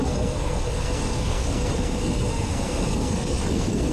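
Wind buffeting the microphone of a bicycle-mounted camera while riding, a loud, rough, steady rumble heaviest in the low end, with the bike's tyres rolling on the road underneath.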